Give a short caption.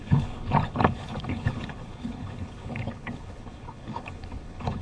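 Water splashing and lapping against a kayak's hull as it is paddled, with irregular splashes from the paddle strokes.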